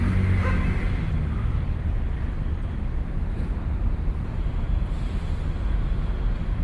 Taipei, Taiwan - In the track below
In the track below, By the sound of trains, Traffic Sound, Binaural recordings, Zoom H4n+ Soundman OKM II
20 January, 17:44